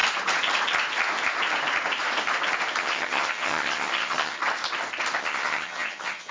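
Audience applauding. The clapping starts abruptly and fades away near the end.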